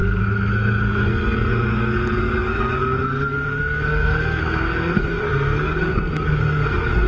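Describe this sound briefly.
Single-seater race car's engine heard onboard: idling steadily.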